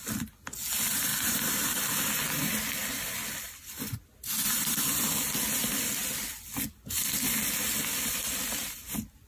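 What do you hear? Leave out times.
Hands squeezing and kneading crunchy slime, with dense, irregular crackling and popping.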